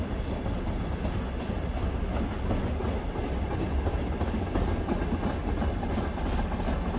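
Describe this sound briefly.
Freight train wagons (tank cars, container flats and hopper wagons) rolling past: a steady rumble of steel wheels on rail with regular rhythmic clicking of the wheels over the track.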